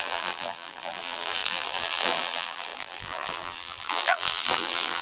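Irregular splashing and sloshing of shallow lake water as a dog wades and lunges through it and a child throws up splashes with her arms.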